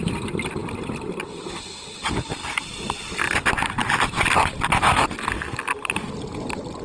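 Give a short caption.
Scuba diver breathing through a regulator, heard underwater through the camera housing.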